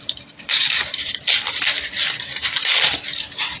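Paper and cardboard of a Trident gum pack rustling in a few short scrapes as a stick of gum is pulled out of it.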